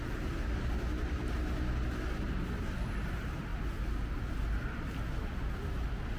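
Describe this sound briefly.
Steady low rumble of road traffic around a city square, with no single vehicle standing out.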